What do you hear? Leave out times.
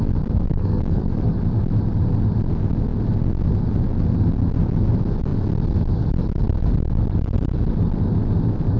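Steady low rumble of road and engine noise heard inside the cabin of a passenger van driving along a highway.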